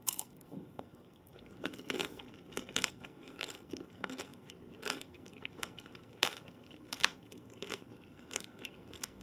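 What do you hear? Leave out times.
Close-miked crunchy chewing of tanghulu.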